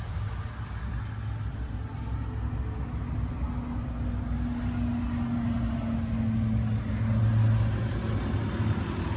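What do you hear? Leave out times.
Ram 1500 EcoDiesel's 3.0-litre V6 turbodiesel idling, a steady low rumble.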